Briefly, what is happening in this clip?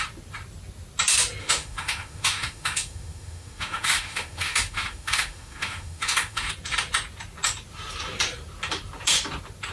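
Irregular light clicks and small knocks of hand work on a mountain bike, the sound of the saddle and seatpost being fitted.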